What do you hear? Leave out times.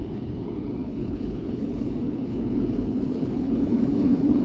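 Kobe Municipal Subway 1000-series train's IGBT-VVVF inverter and traction motors whining as it accelerates, the whine rising in pitch through several steps. The running noise of the wheels grows steadily louder throughout.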